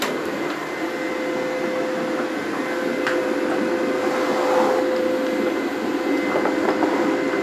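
Steady hum and a faint whine from a running pure-hydrogen electrolysis generator working at about 19 amps, with a sharp knock at the very start and a few light clicks near the end.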